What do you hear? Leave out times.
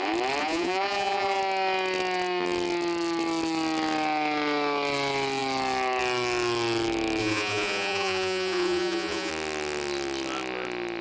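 Chopper motor and rotor of a Thunderbolt 1000A civil-defense siren, out of the siren housing, switched on.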